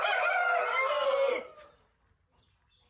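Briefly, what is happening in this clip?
Aseel roosters crowing.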